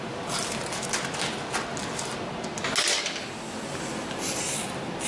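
Small metal tools clinking on a steel table, with a sharp clatter a little over two and a half seconds in, then two short hisses from a WD-40 aerosol can sprayed through its straw, lubricating for tapping threads in aluminium.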